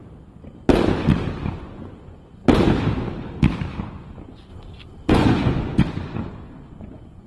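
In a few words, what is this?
firework cake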